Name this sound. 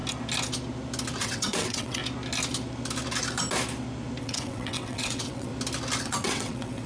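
coins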